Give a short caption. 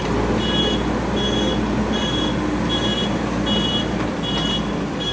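JCB 3DX backhoe loader's diesel engine running under load.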